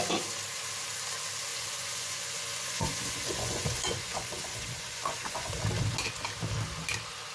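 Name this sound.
frying vegetables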